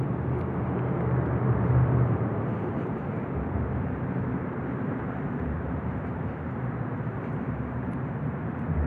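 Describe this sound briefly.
Outdoor road traffic: a steady rush of passing vehicles.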